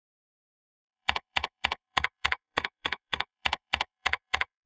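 Computer keyboard keystrokes typed at an even pace, about three a second, about a dozen in all, starting a little over a second in.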